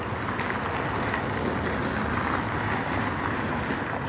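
Steady outdoor ambience: an even, low rushing noise with no distinct events, made of wind on the phone's microphone and street traffic.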